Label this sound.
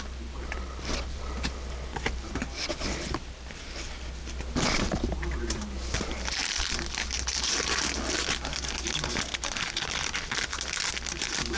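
foil wrapper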